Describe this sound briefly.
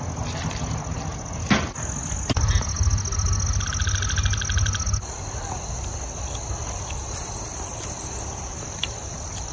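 Crickets chirring in a steady high-pitched trill.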